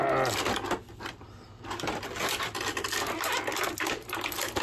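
Small hard plastic action-figure parts clicking, tapping and rattling as they are handled, in quick irregular clicks through the second half. It opens with a short wordless vocal sound.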